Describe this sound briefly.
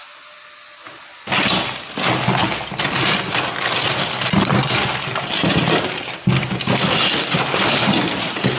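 Rummaging through a cardboard box of electrical fittings.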